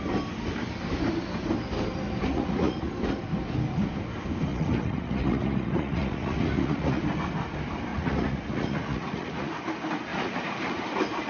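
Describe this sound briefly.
JR 205 series electric commuter train passing close by: a steady running rumble with a rapid, continuous run of clicks from its wheels over the rail joints.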